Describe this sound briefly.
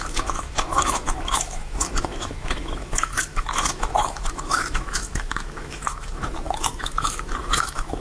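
A person eating close to the microphone.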